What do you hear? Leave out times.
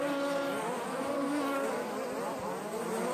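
Several radio-controlled short course trucks racing together, their motors whining in overlapping tones that slide up and down in pitch as they speed up and brake.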